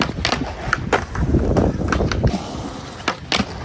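Skateboard wheels rolling on smooth concrete, with scattered clicks from the board. About two-thirds in the rolling drops away, and near the end two sharp clacks come as the board gets onto a ledge.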